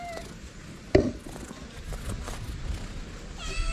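Street cats meowing: a short meow at the very start and a longer, level meow near the end from a calico cat, with a single sharp knock about a second in.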